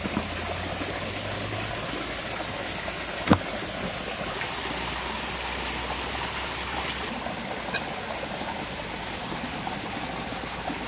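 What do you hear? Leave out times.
Steady rushing of a stream, with a few sharp taps of a knife on a wooden cutting board.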